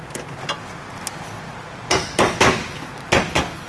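Plastic front bumper cover of a Chrysler 300 being pressed and knocked into place by hand at the fender seam. Five sharp knocks start about halfway in: three in quick succession, then two.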